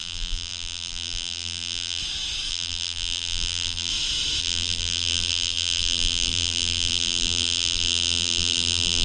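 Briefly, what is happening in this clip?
Zip-line trolley pulleys running along the steel cable.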